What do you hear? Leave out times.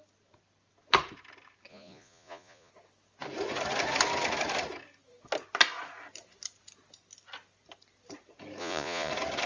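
Small domestic electric sewing machine stitching a straight seam through two layers of poly-cotton fabric in bursts.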